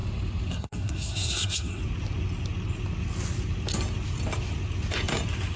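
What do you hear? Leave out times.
Metal tongs clinking and scraping against metal kebab skewers as grilled meat and vegetables are slid off onto paper plates. A few scattered clicks and scrapes.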